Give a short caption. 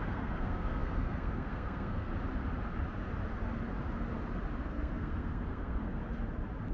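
Steady city street traffic: cars passing with a continuous wash of engine and tyre noise.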